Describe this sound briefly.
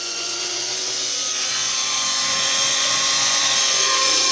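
Radio-controlled model helicopter with a smoking glow (nitro) engine spooling up.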